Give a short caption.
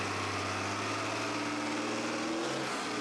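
Diesel engine of a MAN 6x6 trial truck working in low gear.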